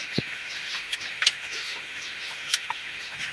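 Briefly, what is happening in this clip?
Small, scattered clicks and ticks of corn kernels being prised off the cob with the fingers and dropping onto a banana leaf, over a steady, high background of chirping.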